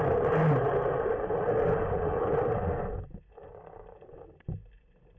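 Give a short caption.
Underwater noise picked up by a speargun-mounted camera.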